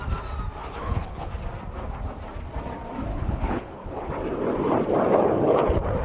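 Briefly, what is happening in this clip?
Saab JAS 39 Gripen fighter's single jet engine during a low display pass: a high whine falling in pitch as the jet goes by.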